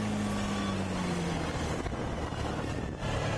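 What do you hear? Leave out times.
ATV engine running at low revs.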